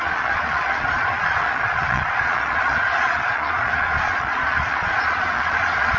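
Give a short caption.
Hundreds of geese honking together in flight, a dense, steady chorus of overlapping calls.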